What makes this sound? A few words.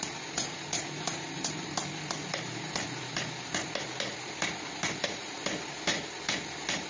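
hammer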